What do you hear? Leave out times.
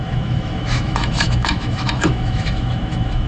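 Small, irregular clicks and taps of fingers and a small screwdriver on metal and circuit board as an M.2 drive is unscrewed and pulled from its motherboard slot. The clicks come in scattered runs over a faint steady hum.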